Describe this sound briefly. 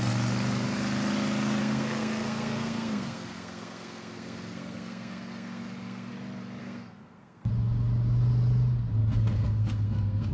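GMC 3500's 454 big-block V8 through a true dual exhaust with Cherry Bomb mufflers, revving hard under acceleration, its pitch climbing and dropping back several times.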